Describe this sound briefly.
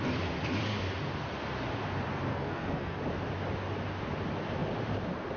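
Motorcycle in motion: wind rushing over the microphone, with the engine's steady low hum underneath.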